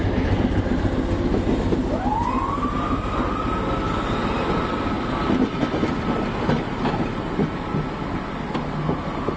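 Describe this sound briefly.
Class 73 electro-diesel locomotive E6047 running on its diesel engine as it pulls away past, with wheels clicking over rail joints.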